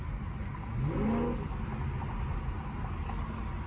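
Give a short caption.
Chevrolet Camaro SS's LT1 V8, fitted with headers and an intake, accelerating hard through the gears, heard from inside the cabin. Its note rises again and again, each sweep cut off by a shift.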